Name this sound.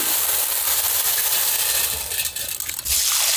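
pouring sago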